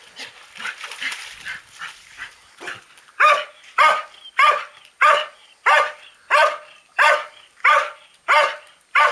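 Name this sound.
dog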